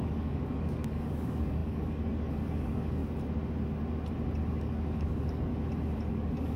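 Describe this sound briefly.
Steady low road and engine rumble inside a car's cabin while driving on a highway.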